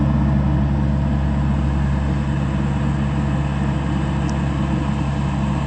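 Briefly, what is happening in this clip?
Doosan DX63 mini excavator's diesel engine running while it digs.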